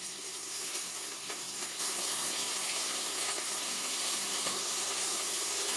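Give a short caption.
Chicken thighs sizzling on the hot nonstick grill plate of a Hamilton Beach electric indoor grill.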